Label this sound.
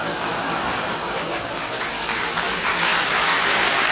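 audience laughter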